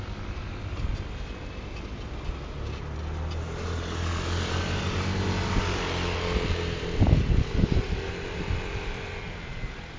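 Road traffic heard from a moving vehicle: a motor vehicle's engine hum and tyre hiss swell over the middle few seconds and then fade. There is wind buffeting on the microphone.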